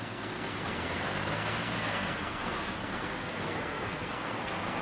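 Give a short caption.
Road traffic on a city street.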